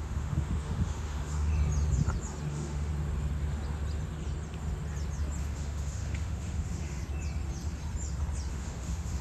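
Birds twittering with many quick high chirps, thickest from about halfway through, over a low steady rumble.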